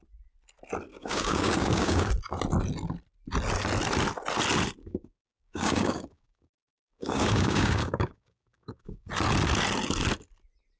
Sound effects > Natural elements and explosions
sounds of rock movements from a plant tray part 2.
concrete, rocks, boulder, demolition, gravel, stone, elemental, movement, destruction, stones, dirt, debris, falling, avalanche, fall, pebbles, earth, rock, rubble, scraping